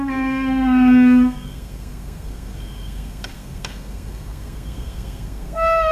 Mladinska, Maribor, Slovenia - late night creaky lullaby for cricket/13
cricket outside, exercising creaking with wooden doors inside